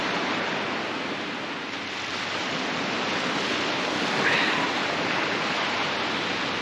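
Steady rush of shallow surf washing in over a flat beach as the tide comes in, with a brief knock near the end.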